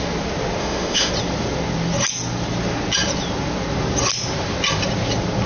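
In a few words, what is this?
scissors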